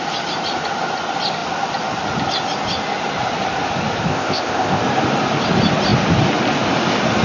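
JR East E531 series electric train approaching the station, its running noise on the rails growing steadily louder as it nears.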